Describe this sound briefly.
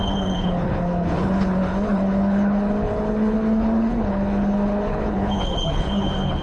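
Fiat 2-litre twin-cam eight-valve four-cylinder engine of a Lada VFTS rally prototype, heard from inside the car at full attack. The engine revs climb hard and drop back at each gear change, again and again. Brief high squeals come through now and then.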